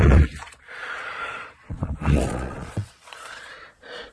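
A man breathing heavily, with a short knock about three seconds in.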